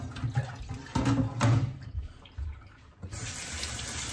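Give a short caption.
A few knocks of plastic bowls and a colander being handled in a stainless steel sink.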